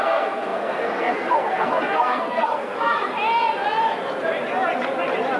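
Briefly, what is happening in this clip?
A crowd of spectators shouting and talking over one another, a dense steady babble of many voices with no single clear speaker.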